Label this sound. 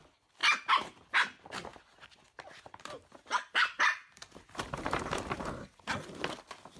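dog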